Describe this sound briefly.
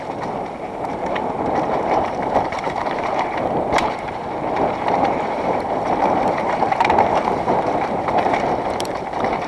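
Mountain bike descending a rocky dirt trail: a steady rush and rattle of tyres and frame over dirt and rock, with sharp knocks now and then as the bike hits bumps.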